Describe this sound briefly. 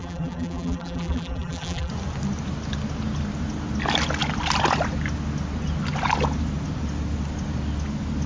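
Hands sloshing and splashing through shallow muddy water while groping in the mud for fish.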